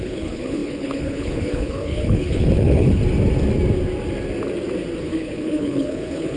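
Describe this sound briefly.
Segway personal transporter's drive motors and gearboxes whining while riding, the pitch wavering with speed, over a low rolling rumble.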